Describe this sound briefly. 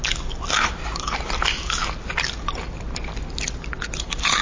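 Close-miked eating of a grilled cheese sandwich.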